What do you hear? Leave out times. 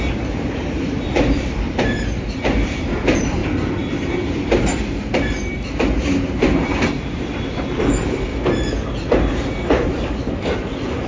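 A freight train of covered goods wagons rolling past at close range. Its steel wheels give a steady rumble on the rails, with repeated clacks as they cross rail joints and a few brief, high wheel squeals.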